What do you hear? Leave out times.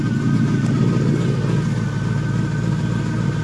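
A small-block Chevrolet V8 with a thumper cam idles steadily through dual exhaust with a choppy, lumpy low rumble.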